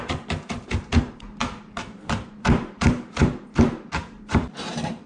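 Chef's knife finely dicing half a seeded jalapeño on a plastic cutting board: a quick, steady run of knife strikes, about four a second.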